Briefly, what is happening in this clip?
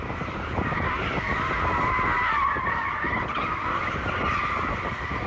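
Car tires squealing almost without break as cars do burnouts and donuts, the squeal wavering in pitch, with engines running underneath.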